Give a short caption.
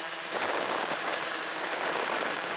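Tricopter's electric motors and propellers buzzing steadily in flight, heard from on board.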